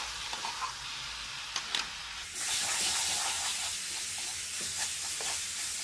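Mashed banana sizzling in hot ghee and roasted semolina in a frying pan as it is stirred in with a wooden spatula, with a few light scrapes of the spatula. The sizzle grows louder about two and a half seconds in.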